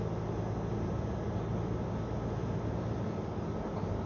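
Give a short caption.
Truck's diesel engine and tyre noise heard from inside the cab while driving, a steady low drone.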